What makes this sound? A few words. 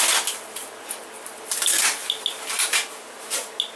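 Geiger counter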